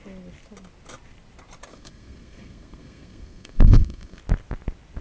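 A sharp knock about four seconds in, followed by a few lighter clicks and taps: kitchen things being handled off to the side.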